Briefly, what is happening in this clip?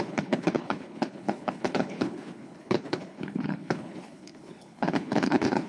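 Display fireworks going off.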